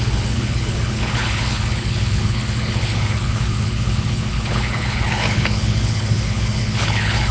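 LawnMaster OcuMow robot lawn mower's electric motors humming steadily, with a faint high whine, as it keeps trying to turn while stuck in a rut on a slope. Soft rustles come every couple of seconds.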